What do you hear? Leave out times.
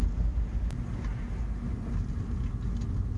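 VW Transporter T4 van on the move, heard from inside the cab.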